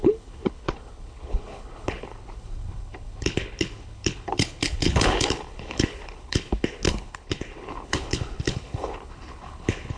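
Paintball markers firing in a game: an irregular run of sharp pops, some in quick pairs, most closely packed around the middle.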